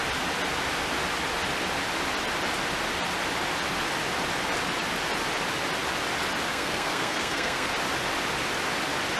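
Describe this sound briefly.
Heavy rain falling steadily, an even hiss with no single drops standing out.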